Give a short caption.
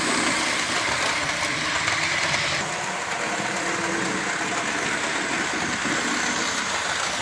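Fleischmann model BR 78 steam tank locomotive and its train running on a model railway layout: a steady running noise of the small electric motor and wheels on the rails.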